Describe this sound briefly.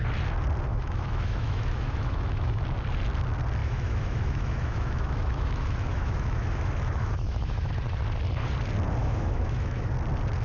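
Wind buffeting an action camera's microphone in parachute canopy flight: a loud, steady rumble with a hiss above it.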